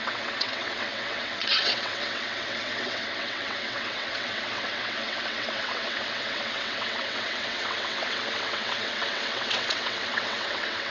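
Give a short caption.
Hot oil sizzling steadily in an iron kadai as rings of dough deep-fry.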